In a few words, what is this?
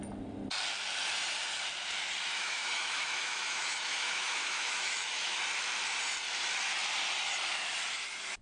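power tool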